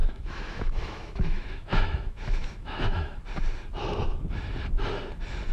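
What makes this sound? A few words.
breathing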